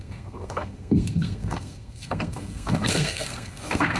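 Crab net being hauled in over the side of a small boat: a knock against the hull about a second in, then scattered rustling of the wet net with light splashing of water.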